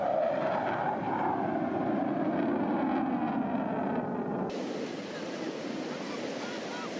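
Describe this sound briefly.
Jet aircraft passing overhead.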